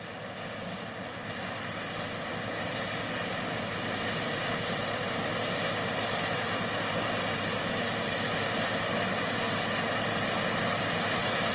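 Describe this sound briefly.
International 856 tractor's six-cylinder engine pulling under load while its mounted 234 corn picker-sheller picks and shells corn: a steady engine drone blended with the noise of the picking and shelling machinery.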